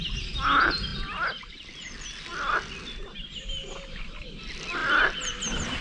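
Waterbirds calling: a few short calls spaced a couple of seconds apart, with faint high chirps of small birds in the background.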